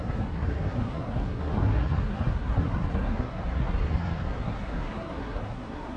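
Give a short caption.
Wind buffeting the microphone over a low outdoor city rumble.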